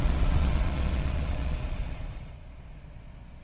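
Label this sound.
diesel engine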